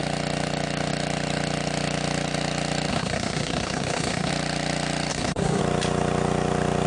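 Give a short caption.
Small engine of a large-capacity water pump running steadily at constant speed.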